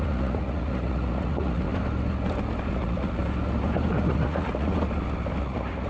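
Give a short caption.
Triumph Tiger 900's three-cylinder engine running at steady low revs while the motorcycle is ridden over a rough track, with a few sharp knocks along the way.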